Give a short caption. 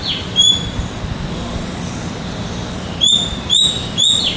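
A small bird chirping.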